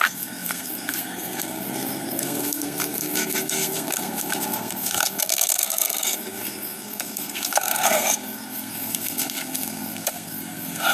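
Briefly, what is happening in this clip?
A metal utensil scraping raw chitala fish flesh off the skin on a wooden cutting board: short scraping strokes in separate bursts, with sharp clicks of metal striking the board.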